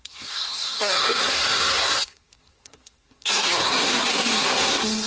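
Handheld rotary tool with a cutoff wheel cutting through a 1/4-inch nylon bolt: the motor's whine comes up, then two loud stretches of grinding about a second apart as the wheel bites into the nylon, and the tool runs free near the end.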